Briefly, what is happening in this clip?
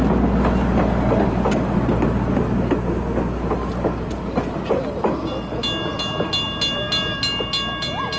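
A train rolling past.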